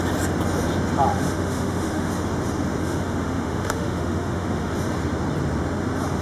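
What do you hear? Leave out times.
Steady outdoor city din: a constant low machine hum under indistinct crowd chatter.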